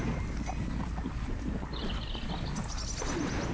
Cowshed, Bredenbury, Herefordshire, UK - Hereford Cattle Eating
About a dozen Hereford cattle continuously munch on hay bales. They are in an open sided cattle shed and I have placed the mics on top of the bales. While I stand about a yard away they stare at me fixedly all the time they are ating.
West Midlands, England, United Kingdom, 31 March 2018